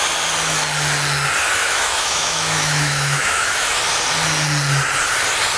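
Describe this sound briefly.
Ingco AG710382 angle grinder with a 4-inch hook-and-loop sanding disc, running at full speed while sanding a puttied wooden board. It makes a steady high whine and rasp.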